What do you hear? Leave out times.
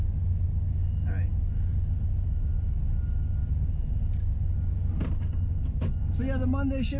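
A truck's diesel engine idling steadily, heard from inside the cab as a constant low rumble, with a few brief fragments of low speech over it.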